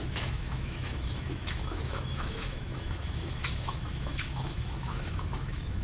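Close-up mukbang eating sounds: chewing with many small wet mouth clicks and crackles, and a couple of sharper clicks, over a steady low hum.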